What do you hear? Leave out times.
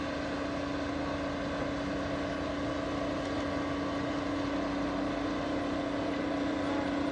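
Diesel engines of a Jordan ballast spreader and the locomotive pushing it, running steadily as the work train plows along the track and approaches. The sound grows steadily louder.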